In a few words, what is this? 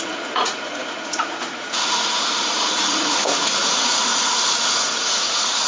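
hand tool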